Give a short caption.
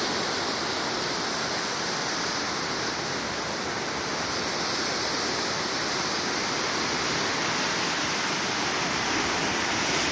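Lake Michigan waves breaking on the shore, a steady rushing wash.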